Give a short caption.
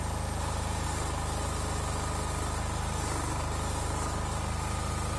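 A 10 hp diesel engine driving a homemade permanent-magnet generator, running steadily and loudly.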